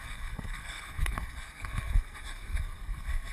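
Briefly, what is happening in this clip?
Low rumble and irregular sharp knocks and rattles from a GoPro Hero2 strapped to a running dog's harness as it jostles, with wind buffeting the microphone.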